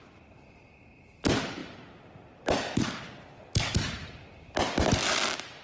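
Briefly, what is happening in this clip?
Consumer aerial fireworks firing in a rapid series, each shell going off with a sharp bang that fades with a crackling tail.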